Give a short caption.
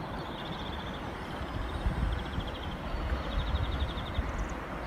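SA135 diesel railcar approaching and sounding its horn.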